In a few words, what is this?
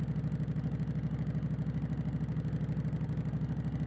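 motorcycle engine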